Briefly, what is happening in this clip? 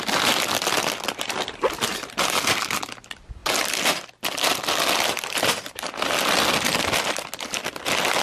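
Clear plastic bags full of LEGO pieces crinkling as they are picked up and shuffled about, in irregular bursts with a few short lulls.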